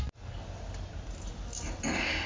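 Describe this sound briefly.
A man eating biryani rice and a grilled chicken drumstick by hand: chewing and mouth sounds in a run of short crackles, with the metal jewellery on his hands and wrists clinking as he eats.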